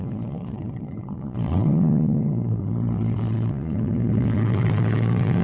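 1970 Dodge Challenger's V8 engine running, with a sharp rise in revs about one and a half seconds in that eases back to a steady lower note.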